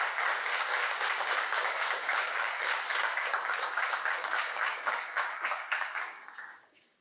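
A small audience applauding, a dense patter of hand claps that thins out and stops about a second before the end.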